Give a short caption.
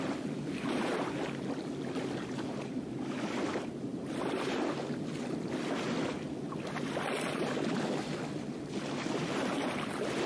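Hands kneading and mixing damp feeder groundbait in a bucket.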